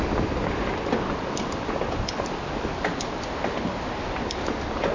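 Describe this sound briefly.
Mountain bike riding over a rough trail: a steady rush of tyre noise on dirt and stones, with frequent rattles and clicks from the bike.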